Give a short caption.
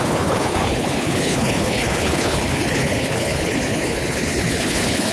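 Rain-swollen, muddy water rushing and churning at a brimming dam: a steady, loud rush of water.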